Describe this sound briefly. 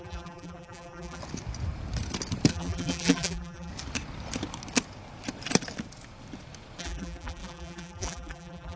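Footsteps crunching and scuffing on a rocky trail, in irregular steps, with knocks from the handheld camcorder.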